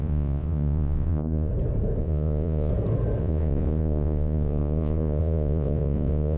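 Ferryboat's engines running with a steady low drone.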